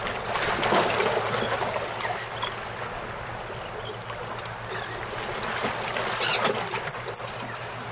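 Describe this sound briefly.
Shoreline ambience on a tidal oyster flat: water washing and trickling.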